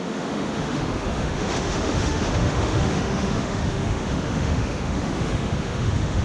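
Small waves washing and splashing against a rock jetty, with wind rumbling on the microphone from about a second in.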